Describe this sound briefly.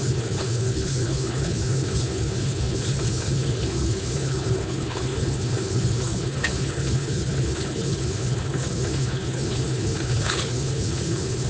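Vegetables sizzling in a nonstick frying pan as they are stir-fried with a slotted spatula, over a steady low hum.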